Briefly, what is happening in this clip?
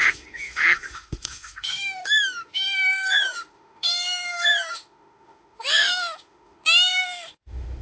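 A string of short animal-call clips.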